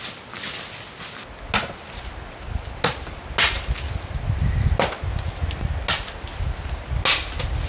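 A blade chopping: six sharp, irregularly spaced strikes, with a low rumble underneath in the second half.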